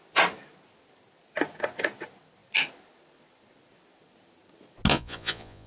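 Short clicks and knocks of a corded steam iron being lifted and handled, scattered, with quiet between. The loudest is a quick cluster of knocks about five seconds in.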